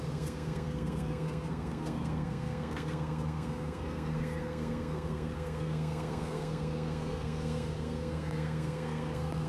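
Steady hum of a running machine, holding one pitch throughout, with a few faint ticks over it.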